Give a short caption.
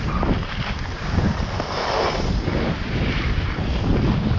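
Wind rushing over the microphone of a camera carried by a skier in motion, mixed with the hiss and scrape of skis sliding on packed snow.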